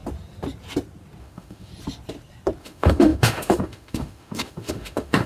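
Quick footsteps and scuffs close to the microphone: a run of short knocks, about three or four a second, starting about two and a half seconds in, loudest at the start of the run and again near the end.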